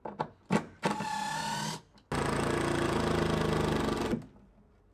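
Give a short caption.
Cordless driver backing screws out of wooden wall boards: two short motor whines.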